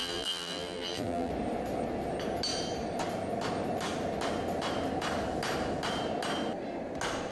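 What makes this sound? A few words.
hammer on anvil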